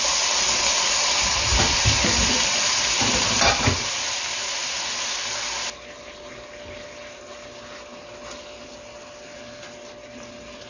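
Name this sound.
frying chicken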